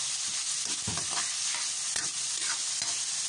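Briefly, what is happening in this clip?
Diced chicken sizzling in hot oil in a wok, with a steady hiss, while a spatula stirs and scrapes the pan, giving many scattered clicks and taps.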